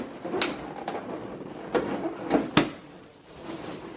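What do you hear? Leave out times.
Air-filled latex balloons being pressed and shifted by hand, rubbing against each other, with several sharp knocks.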